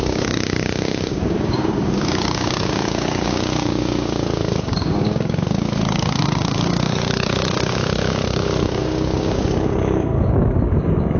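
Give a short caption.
Minibike engine running under way on a dirt track, its pitch rising and falling as the throttle changes, over a steady rushing noise.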